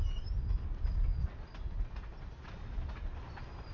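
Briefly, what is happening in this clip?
Freight train rolling past.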